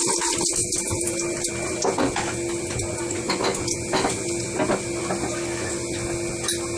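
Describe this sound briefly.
Panch phoron seeds sizzling in hot oil in a wok: a steady hiss with frequent small crackles and pops as the tempering fries.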